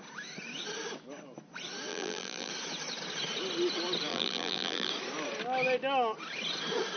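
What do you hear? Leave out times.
Scale RC rock crawler's electric drive motor and geartrain whining in repeated on-off bursts as it is driven up a rocky climb, the pitch sweeping up with each burst of throttle. Indistinct voices are mixed in.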